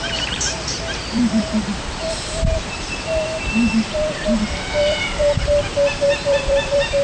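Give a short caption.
Several wild birds calling and chirping at once.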